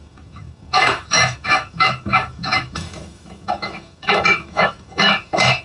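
Steel clamp screw of an antique Husqvarna meat grinder being turned by hand into its cast clamp frame: a run of short metallic clinks and scrapes, about three a second, that stops abruptly about five and a half seconds in.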